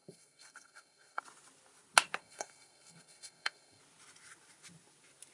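Fingers prying a snug OnePlus Sandstone bumper case off a OnePlus 9 phone: scattered small clicks and snaps of the case edge, the sharpest about one and a half seconds in.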